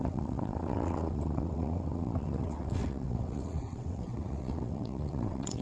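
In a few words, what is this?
cat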